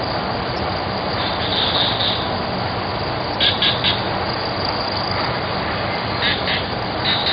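Tree-canopy ambience: short high chirps in quick groups of two to four, several times, over a steady hiss.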